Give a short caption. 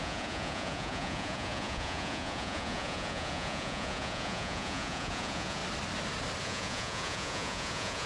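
Tall waterfall pouring into its plunge pool: a steady, unbroken rush of falling water.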